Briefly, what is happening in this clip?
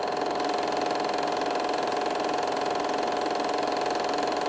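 Steady mechanical whirring with a constant hum, unchanging in loudness throughout.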